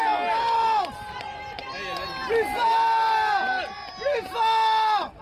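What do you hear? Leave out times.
Several people shouting drawn-out encouragement to a rowing crew.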